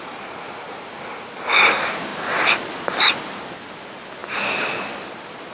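A sleeping cat's snotty, congested breathing close to the microphone: a run of noisy breaths with a sharp click about two to three seconds in, and one more breath about a second and a half later. The snottiness comes from a long-standing illness that keeps the cat congested.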